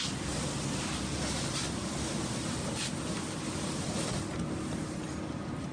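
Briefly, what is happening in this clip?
A fire engine's engine and pump running steadily as a low drone.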